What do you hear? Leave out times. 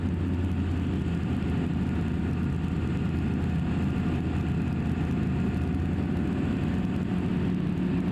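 Single-engine light aircraft's piston engine and propeller running steadily, heard from inside the cockpit.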